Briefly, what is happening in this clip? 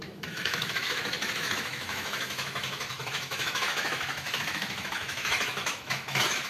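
Matchboxes standing on end toppling in a long domino chain on a wooden floor: a fast, continuous clatter of small boxes tapping onto one another.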